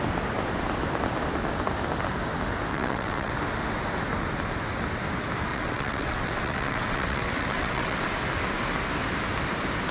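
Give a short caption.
Steady rush of falling water in wet weather, rain and the many runoff waterfalls on the mountainsides, heard as an even hiss.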